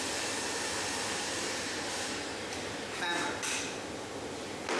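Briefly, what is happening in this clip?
Claw hammer striking a wooden board on a workbench: a couple of light knocks.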